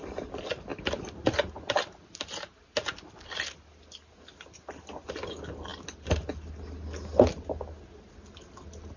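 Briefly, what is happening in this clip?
Close-up chewing and biting of food, with scattered sharp clicks of a fork on the plate.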